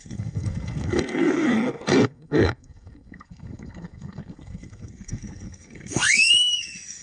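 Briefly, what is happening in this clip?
A scuba diver breathing through a regulator: soft hissing inhalations alternate with loud, rough bubbling exhalations, several breath cycles in all.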